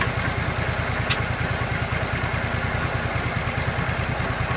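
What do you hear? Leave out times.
Lucas swingblade sawmill's engine running steadily at an even speed.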